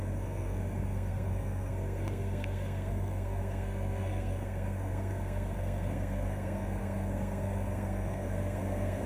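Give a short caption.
Bobcat A300 skid steer's diesel engine running steadily as the machine drives and turns.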